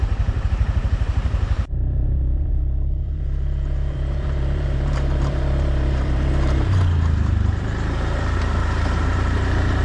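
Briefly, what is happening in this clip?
Motorbike engine running during a ride on dirt tracks, with heavy wind rumble on the microphone.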